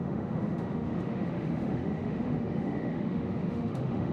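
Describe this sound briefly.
Steady running noise of a Nozomi Shinkansen bullet train at speed, heard inside the passenger cabin: a dense, even rumble with a faint steady high whine over it.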